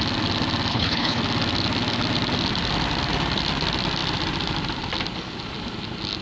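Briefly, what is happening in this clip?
Motorcycle engine running steadily with wind and road noise while riding.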